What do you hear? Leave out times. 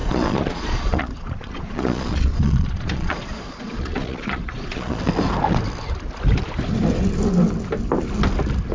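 Wind and sea noise aboard a sailing yacht under way, with irregular knocks and rattles from the boat throughout.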